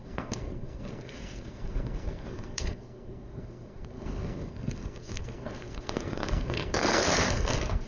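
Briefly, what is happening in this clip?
Hands setting amaryllis bulbs into potting soil in a galvanized metal tub: scattered soft rustles and light taps.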